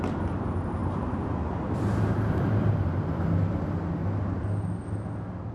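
Street traffic: a heavy vehicle's engine running with a steady low rumble, and a short air-brake hiss about one and a half seconds in. The sound fades out near the end.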